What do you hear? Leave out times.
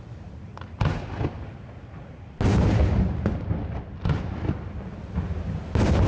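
Fireworks display: aerial shells bursting, each a sudden heavy bang with a rolling echo.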